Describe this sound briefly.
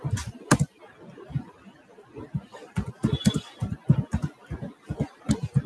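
Typing on a computer keyboard.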